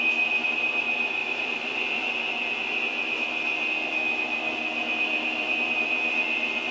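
A small motor running with a steady, unchanging whir.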